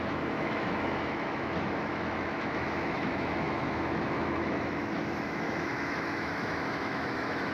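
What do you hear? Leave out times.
Salem 1600 coal auger drilling machine running steadily and loudly, its engine under load as it drills into a coal seam.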